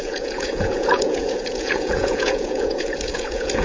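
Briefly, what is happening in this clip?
Steady rush of water heard through an underwater camera, with scattered small clicks and ticks throughout.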